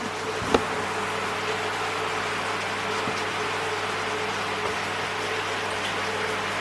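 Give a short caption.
Steady hum of a portable induction hob under a frying pan, with a soft hiss from the honey, vinegar and soy glaze bubbling as it reduces around pork belly.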